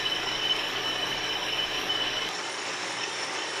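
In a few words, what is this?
metal lathe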